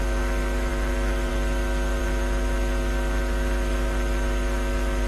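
Steady electrical mains hum: a low, unchanging buzz with a stack of evenly spaced overtones. No stirring or frying is heard.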